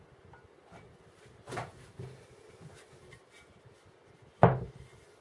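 Crossbow riser and limbs being handled on a board: a soft knock about one and a half seconds in, then one sharp clunk nearly four and a half seconds in as the assembly is set down, with light rubbing and clicks between.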